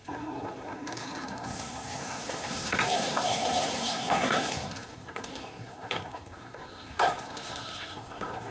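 Curry simmering in a pot while a spatula stirs it, scraping and knocking against the pot several times. The loudest is one sharp knock about six and a half seconds in.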